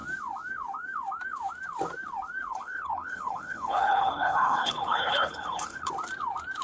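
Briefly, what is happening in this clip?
Emergency vehicle siren in a fast yelp.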